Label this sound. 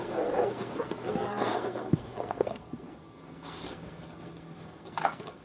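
puppy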